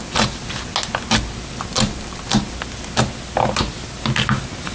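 Pink glitter slime squeezed and pressed between the fingers, giving a series of short, sharp clicks, roughly two a second, as pockets of air in the slime burst.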